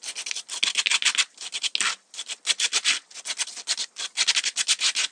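Palette knife scraping gesso mixed with fine sand across a stencil onto paper, in many quick, short strokes with a grainy rasp, stopping shortly before the end.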